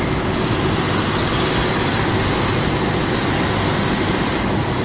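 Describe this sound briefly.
Steady engine and road noise heard from inside a car's cabin as it drives slowly.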